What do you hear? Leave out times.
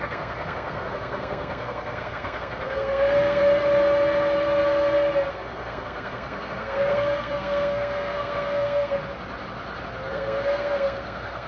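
Soundtraxx sound decoder in an O-scale model of Northern Pacific Q-3 steam locomotive 2156 sounding its steam whistle.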